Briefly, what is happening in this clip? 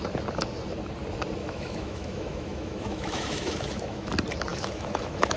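Hatchery fish splashing and slapping at the water surface as they feed on thrown fish food.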